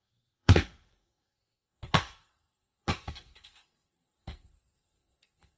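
Five heavy blows, about one every second and a bit, each a sharp thunk that dies away quickly; the last one is fainter.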